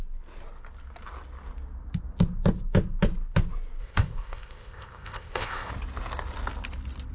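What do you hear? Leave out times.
Hammer driving nails through the nailing slots of vinyl board-and-batten siding, in quick bursts of several blows per nail with short pauses between nails.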